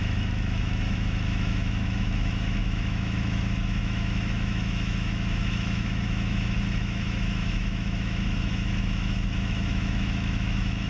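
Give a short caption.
Motorcycle engine running steadily at cruising speed, with road and wind noise.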